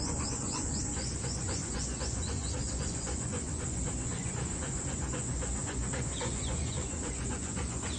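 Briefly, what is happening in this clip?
Outdoor background of small birds chirping over a steady, high-pitched insect drone.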